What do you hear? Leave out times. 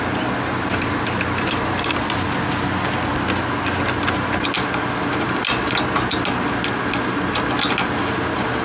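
Irregular sharp clicks and light knocks of hands handling desktop PC parts, the CPU heatsink-and-fan assembly and the memory modules, on the motherboard in its steel case.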